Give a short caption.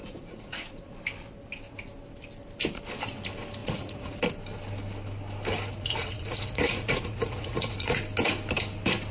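Plastic slotted skimmer scraping and pressing soft cooked cherry plums through a wire-mesh strainer.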